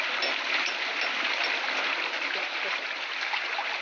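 Steady rush of running water, with short sharp ticks about two or three times a second that fade out after a couple of seconds.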